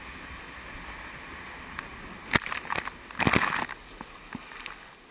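Motorboat underway with water rushing and sloshing past the hull. A sharp knock comes just before two and a half seconds in, and a short loud burst of noise about a second later.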